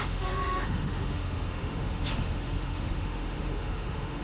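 A fishing boat's engine runs steadily with a low rumble, and gulls cry briefly near the start.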